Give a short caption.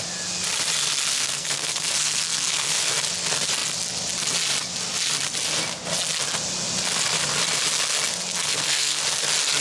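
Battery-powered string trimmer running steadily, its line shredding tall grass and weeds in a continuous dense hiss over a low motor hum. The sound dips briefly many times as it works.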